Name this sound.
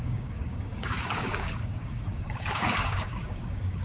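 wading water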